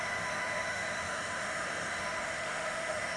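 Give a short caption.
Handheld craft dryer blowing steadily, with a faint high whine over its rushing air, as it dries chalk paste on a wooden rolling pin.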